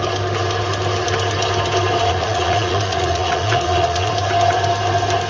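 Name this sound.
milling machine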